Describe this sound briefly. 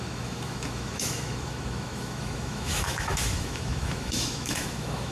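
Cooked lobster shell being pulled apart and cracked by hand: a handful of short, sharp cracks and clicks.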